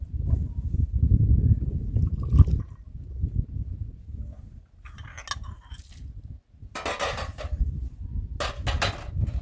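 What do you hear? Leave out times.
Small glass tea glasses and a metal tray clinking and knocking now and then as they are handled, under a low, uneven rumble.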